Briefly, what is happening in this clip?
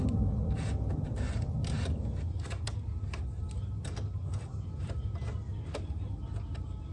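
Hand tool on a T25 Torx headlight bolt, clicking and ticking irregularly as it is worked back and forth against the threadlock, over a low steady rumble.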